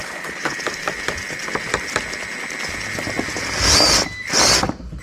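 Traxxas TRX4m crawler's small electric motor and geared drivetrain whining steadily as it crawls up rock, with many small clicks and ticks from the drivetrain and tires. Two louder rasps come about three and a half and four seconds in.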